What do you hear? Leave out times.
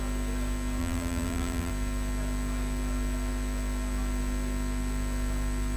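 Loud, steady electrical mains hum in the microphone and sound system: a low drone with a higher steady tone over it, unchanging throughout.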